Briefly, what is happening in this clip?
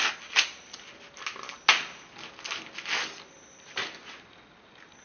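Fresh green maize husks being torn and stripped from the cobs by hand.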